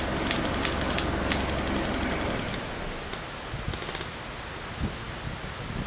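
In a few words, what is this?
airsoft gun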